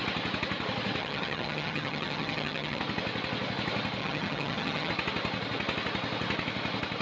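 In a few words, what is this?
sawmill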